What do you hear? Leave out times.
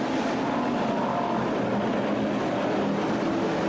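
Several hobby stock race cars' V8 engines running hard on a dirt oval, a continuous loud engine note whose pitch drifts up and down as the cars lift and accelerate around the track.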